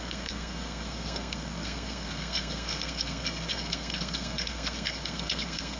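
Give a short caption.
Light, irregular clicking and scraping of a condensing lens being screwed finger tight into the metal mount of a Zeiss SL120 slit lamp by gloved fingers, over a steady low hum.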